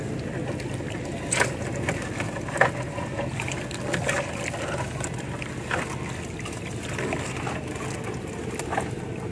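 Fishing net being hauled by hand into a small wooden outrigger boat: faint handling noise with scattered small clicks and knocks, the sharpest about a second and a half and about three seconds in, over a steady low hum.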